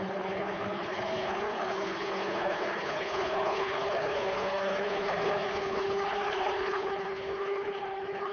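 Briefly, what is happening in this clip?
DTM touring cars (Audi A4 and Mercedes C-Class) with their 4.0-litre V8 engines running hard on the circuit. Several engine notes rise and fall as the cars accelerate, shift gears and pass, over one steady held engine note.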